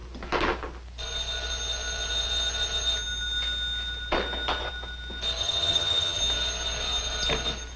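A telephone's electric bell ringing twice, each ring about two seconds long, with a short knock before the first ring and another between the rings.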